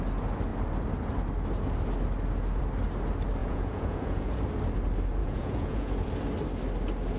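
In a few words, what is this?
freight train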